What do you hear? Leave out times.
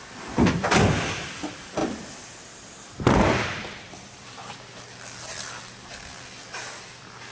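Pickup's hard tonneau bed cover being handled and slammed shut.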